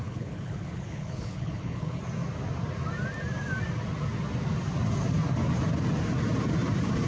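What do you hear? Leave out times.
A motor vehicle passing by.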